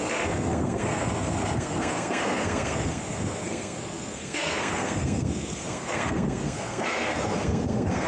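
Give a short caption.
Violent windstorm with heavy rain: a loud, constant rush of wind and rain, swelling and easing in gusts, with wind buffeting the microphone.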